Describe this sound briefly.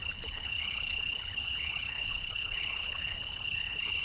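A chorus of calling animals: a steady high trill.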